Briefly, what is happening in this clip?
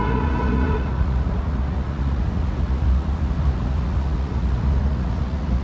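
Steady rumble of city street traffic.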